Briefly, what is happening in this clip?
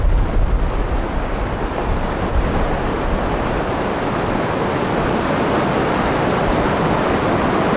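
Fast mountain stream rushing over rocks: a steady, unbroken noise of white water.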